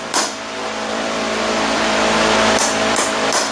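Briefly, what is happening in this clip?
Hammer striking a scooter's dented metal wheel rim to tap the dent out.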